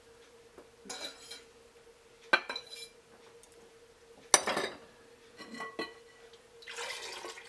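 Scattered clicks and clinks of plugs, cords and the glazed ceramic fountain lid being handled, the loudest about four and a half seconds in, with a rustling scrape near the end as the lid is taken off. A faint steady hum runs underneath.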